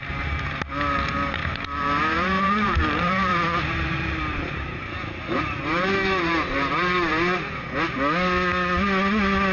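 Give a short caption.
125cc two-stroke motocross bike engine revving hard, its pitch climbing and dropping again and again as it is run through the gears and backed off for turns. A few sharp knocks cut through it.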